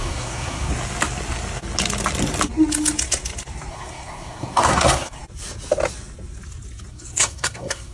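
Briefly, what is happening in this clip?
Water boiling in a pan under clicks and clatter of metal tongs against the pan and crab shells as the crabs are turned and lifted out.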